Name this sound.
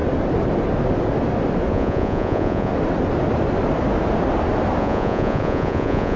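ocean waves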